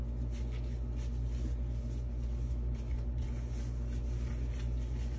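Gloves being pulled on: faint scattered rustling and rubbing over a steady low hum.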